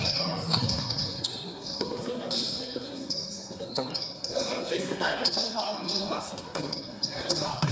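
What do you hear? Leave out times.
Basketball being dribbled on a hardwood gym floor during live play, repeated bounces echoing in a large hall, with voices calling out over the game.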